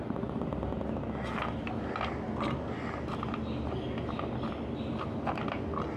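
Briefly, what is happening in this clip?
Scattered light knocks and scrapes over a faint steady hum.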